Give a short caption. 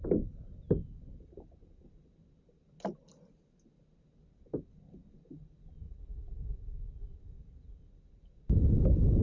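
Scattered knocks and clicks from the kayak and fishing gear.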